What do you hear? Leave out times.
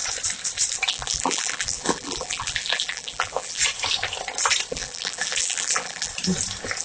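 Chicken pieces deep-frying in hot oil in a kadai, a steady sizzle full of rapid crackles, while a steel spoon turns them, with a few sharper clicks of the spoon against the pan. The pieces are well into frying and now turning golden.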